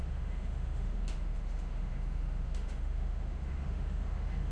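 Scania OmniCity city bus driving, its engine and drivetrain a steady low drone heard from the driver's cab. A couple of brief light clicks or rattles about a second in and near the middle.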